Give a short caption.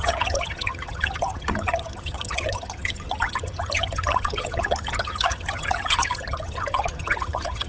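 Running water trickling and gurgling without a break, full of small bubbly plops and splashes.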